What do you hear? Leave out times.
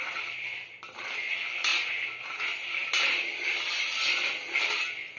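Metal spatula stirring and scraping raw peanuts around a dry wok with no oil, the nuts rattling and clattering against the pan.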